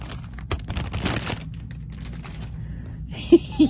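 Small clear plastic zip-lock bags of beads crinkling as they are handled and spread out, with a couple of short vocal sounds near the end.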